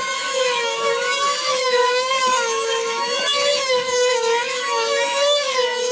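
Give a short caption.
Two F2D control line combat models' small 2.5 cc two-stroke glow engines running flat out at very high revs, a high, steady buzzing whine.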